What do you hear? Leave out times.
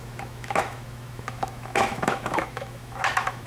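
Hamilton Beach food processor pulsing graham crackers into fine crumbs: a short pulse.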